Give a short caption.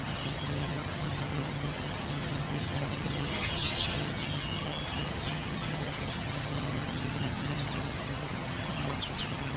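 Hummingbirds at a feeder: high-pitched chipping twitters in repeated bursts, over a low hum that comes and goes, the sound of their hovering wings.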